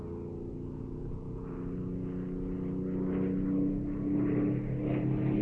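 P-51D Mustang's Packard Merlin V12 running in flight, a steady engine drone that grows louder as the fighter comes toward the listener.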